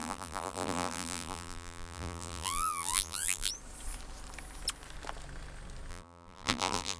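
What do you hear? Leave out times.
Hard-candy lollipops crunching and cracking under a slowly rolling car tyre.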